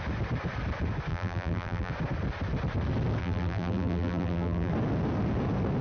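Rushing wind buffeting the camcorder microphone at an open window of a moving train, over the train's running rumble. The buffeting becomes a steadier rush about two and a half seconds in.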